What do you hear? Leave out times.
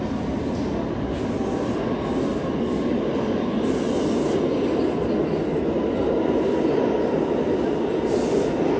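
An R179 subway train arriving at the station, its rumble growing steadily louder as the cars run past. A faint steady wheel squeal rides over it, and short bursts of hiss come and go a few times.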